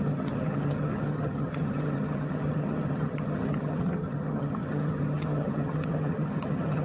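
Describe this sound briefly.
Muddy floodwater rushing past in a swollen river: a loud, steady, deep rush with no breaks.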